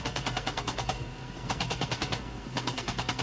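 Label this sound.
machine gun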